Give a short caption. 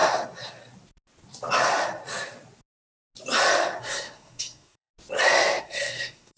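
A person breathing hard from exertion during a workout.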